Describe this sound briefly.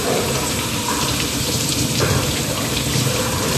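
Kitchen tap running into the sink while a whole fish is rinsed and turned by hand under the stream, the water splashing unevenly off it.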